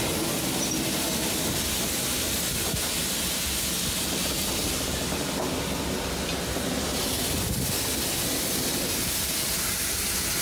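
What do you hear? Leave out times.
Steam locomotive 76084, a BR Standard Class 4MT 2-6-0, standing with steam hissing steadily.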